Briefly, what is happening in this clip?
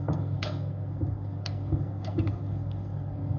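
Spoon clinking and scraping against a glass bowl in irregular taps as chicken pieces are stirred into a thick yogurt-spice marinade, over a steady low hum.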